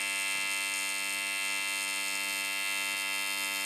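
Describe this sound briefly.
AC TIG welding arc on aluminum buzzing steadily. It holds one even hum pitched by the machine's 100 Hz AC frequency, with a bright edge of high overtones.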